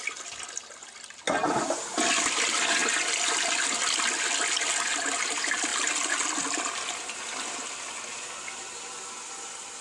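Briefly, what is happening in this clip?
Crane toilet being flushed: a few light clicks.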